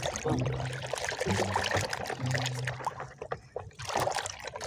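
Water splashing and sloshing in a plastic basin as a hand swishes and scrubs a plastic toy cow under the soapy water, in uneven bursts with a short lull near the end.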